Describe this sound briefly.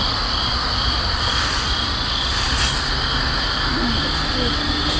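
Crickets in a night chorus: one trilling steadily and another chirping in quick even pulses.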